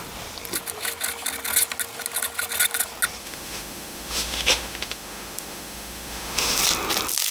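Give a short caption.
Gloved hands preparing food make separate bursts of crinkling and tearing.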